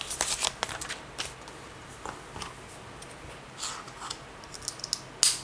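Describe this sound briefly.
Plastic Lego pieces clicking and rattling as they are handled and snapped together, in irregular sharp clicks over a faint steady hum.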